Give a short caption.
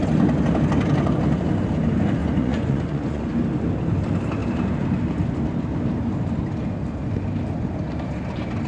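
English Electric Class 37 diesel-electric locomotive's engine running as it moves through the yard.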